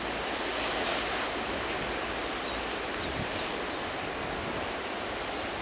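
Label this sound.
surf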